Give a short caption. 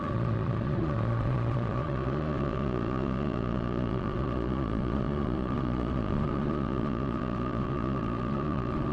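Engine of a Triumph Sprint ST1050, a 1050 cc three-cylinder, running steadily while the motorcycle rides along, with wind rush. The engine note shifts slowly.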